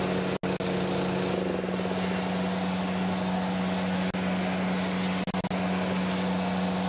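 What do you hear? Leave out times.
Engine-driven vacuum unit of an oil-spill recovery system running steadily: a steady hum under a broad rushing noise.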